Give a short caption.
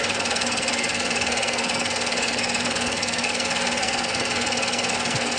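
Film projector running: a steady mechanical whir of its motor and film transport, with a constant low hum underneath.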